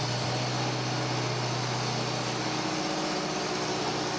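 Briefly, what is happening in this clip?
Bobcat 610 skid steer's engine running steadily just after a cold start on the choke.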